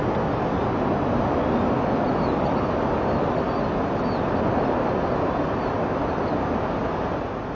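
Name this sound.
wind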